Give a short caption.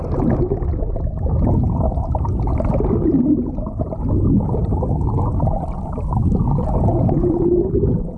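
Muffled underwater noise picked up by a submerged camera while snorkeling: continuous water movement with irregular swells, and nothing above a low, dull range.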